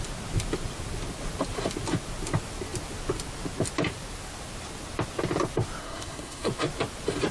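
A screw being turned in by hand with a screwdriver into a smoke alarm mounting base on the ceiling, making irregular small clicks and scrapes. A few sharper ticks come about four seconds in and again over the last three seconds.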